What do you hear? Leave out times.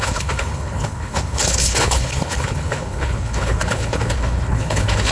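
Wool wash mitt scrubbing a foam-covered alloy wheel: soft wet rubbing strokes with scattered light clicks, over a steady low rumble.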